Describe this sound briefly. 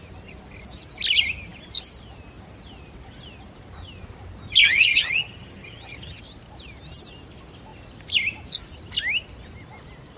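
Songbirds chirping.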